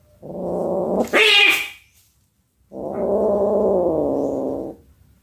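Domestic cat growling low, breaking into a short, loud yowl about one and a half seconds in, then growling again for about two seconds, the pitch wavering. It is a warning growl at another cat facing it.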